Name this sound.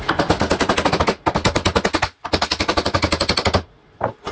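hammer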